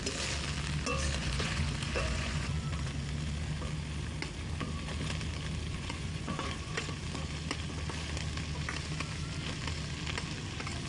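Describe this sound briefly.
Frying in a metal wok.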